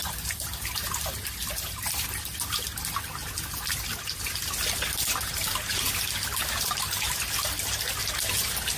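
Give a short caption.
Water trickling and dripping over the wet boulders of a stone bubbler fountain into its pebble basin, with a steady low hum underneath.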